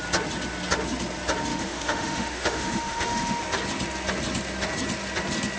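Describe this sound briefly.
Hundred-year-old 22 HP black oil (diesel) stationary engine running, with an even rhythmic beat of clicks and knocks from its valve gear and fuel pump.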